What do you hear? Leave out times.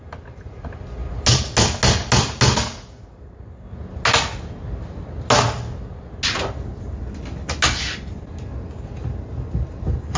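Hammer blows driving a flat pry bar under the front skirt of a wooden dresser to knock it loose.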